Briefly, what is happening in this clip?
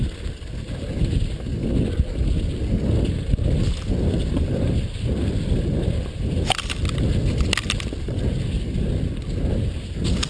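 Mountain bike riding fast over a snowy trail, heard from a camera mounted on the rider or the bike: a steady, uneven low rumble of wind on the microphone and tyres rolling over snow and roots, broken by several sharp knocks and rattles from bumps.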